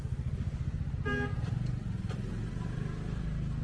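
Street traffic: a vehicle engine running close by with a steady low pulse, and one short horn toot about a second in.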